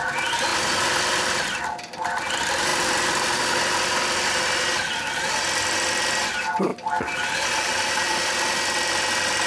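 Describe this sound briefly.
Gammill Statler Stitcher computer-guided longarm quilting machine stitching steadily through a quilt, with a few brief stops along the way.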